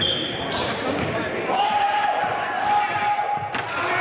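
Game sound in a basketball gym: a basketball dribbling on the hardwood court under echoing crowd noise and voices. A steady tone is held for about two seconds in the middle.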